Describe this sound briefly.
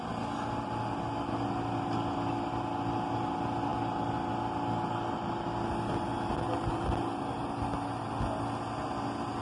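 R68 subway train giving off a steady electrical hum with several fixed tones.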